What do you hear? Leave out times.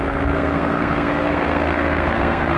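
A propeller airplane's engine running steadily overhead, giving a continuous hum with several held tones. To the listener it sounds as if the engine is about to quit.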